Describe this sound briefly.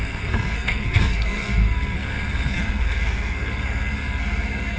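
Case 580 Super M backhoe's diesel engine running steadily while the backhoe arm works, with a few sharp clunks of the bucket against wood debris.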